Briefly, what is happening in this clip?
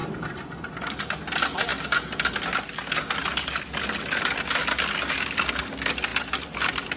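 Twin-shaft shredder's toothed rotors crushing wire spools: a dense, irregular run of cracks, snaps and metallic clatter.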